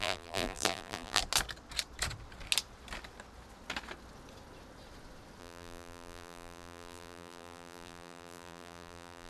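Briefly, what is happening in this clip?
A plastic salad clamshell being opened and handled.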